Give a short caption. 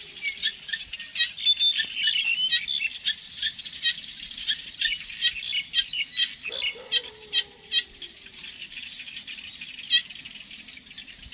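Small birds chirping steadily in the background, rapid short chirps all through.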